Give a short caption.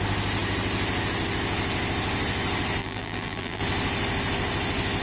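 Bandsaw mill running steadily, a low even mechanical hum.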